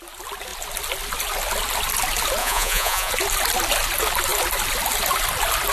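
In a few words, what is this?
stream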